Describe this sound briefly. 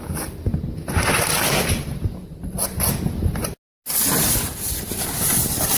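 Crumpled newspaper rustling and crinkling in irregular bouts as a lop-eared rabbit digs and burrows through it in a cardboard box.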